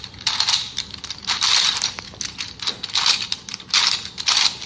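TimeMachine puzzle, a plastic 2x2 twisty cube with numbered clock-dial pieces, being turned by hand to scramble it: short bursts of clacking turns, about one burst a second.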